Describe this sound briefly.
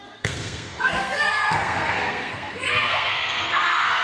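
A volleyball rally in an echoing gym: players calling and spectators shouting and cheering, with the ball's hits and bounces coming through as sharp thuds.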